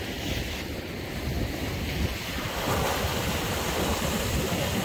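Sea waves surging and breaking against a rock ledge. A larger wave crashes about three seconds in.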